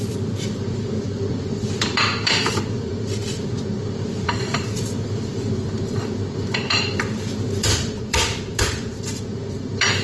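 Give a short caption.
Kitchen knife chopping bitter gourd on a cutting board.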